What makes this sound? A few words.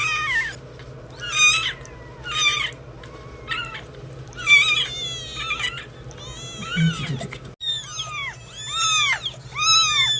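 kitten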